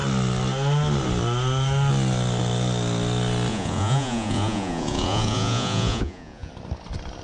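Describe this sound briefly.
Two-stroke chainsaw cutting wood, its engine pitch sagging and wavering under load and climbing again when freed.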